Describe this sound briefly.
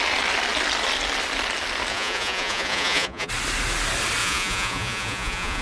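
Heavy rain falling steadily on pavement and shrubs, an even hiss.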